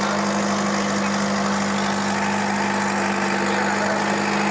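Mahindra Arjun tractor's diesel engine running steadily, one unchanging engine note, with crowd noise beneath.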